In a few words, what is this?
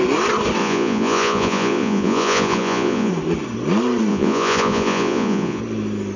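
car exhaust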